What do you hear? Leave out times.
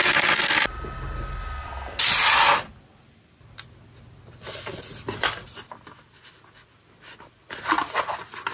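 Toy packaging being opened and handled: cardboard and plastic tearing and rustling in irregular short bursts, with a few sharp clicks and silent gaps in between.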